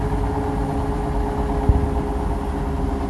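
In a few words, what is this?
washing machine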